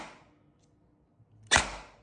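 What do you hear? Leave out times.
Electric gel blaster gearbox controlled by a Kestrel V3 Basic MOSFET cycling as the trigger is pulled.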